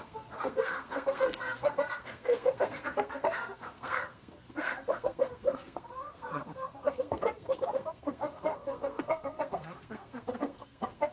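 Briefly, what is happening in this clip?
Chickens clucking.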